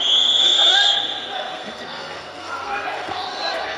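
A referee's whistle blown once near the start, a single shrill, steady note lasting about a second, over shouts from around the mat.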